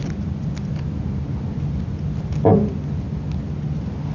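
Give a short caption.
Small laser-cut plywood model parts clicking and knocking as they are pressed together by hand.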